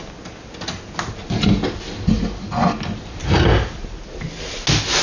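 An Argus monitor shifts its clawed feet and grips a hamster in a bathtub, making scattered knocks and scrapes. There is a louder thump a little past the middle and a short rasping scrape near the end.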